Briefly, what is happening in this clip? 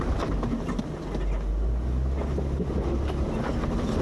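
Jeep Wrangler JKU Rubicon crawling over off-road terrain.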